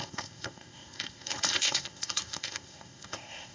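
Light clicks and rattles of small plastic connectors and wires being handled and fitted at a fuse holder, with a quick run of louder clicks about one and a half seconds in.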